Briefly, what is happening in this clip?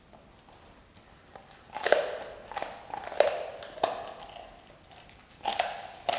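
A Doberman chewing and crunching on a whole raw turkey, tearing at skin and bone in quick bursts of sharp crunches.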